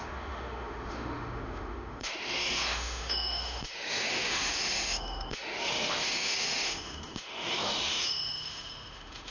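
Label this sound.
e-match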